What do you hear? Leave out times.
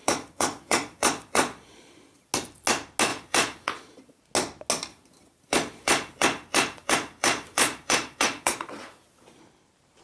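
Hand hammer striking red-hot steel bar stock on an anvil, flattening and widening the ends of the stand's legs.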